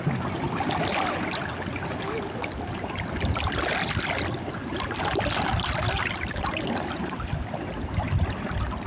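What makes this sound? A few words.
water lapping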